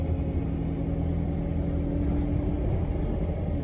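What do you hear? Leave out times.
Cabin sound of a 2017 Alexander Dennis Enviro 200 MMC single-deck bus on the move: a steady low engine rumble with a droning whine that rises and falls in pitch several times as the bus speeds up, changes gear and slows.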